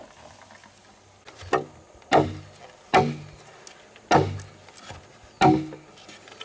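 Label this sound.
chopping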